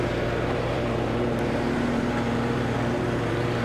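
Walk-behind lawn mower's engine running steadily under mowing load.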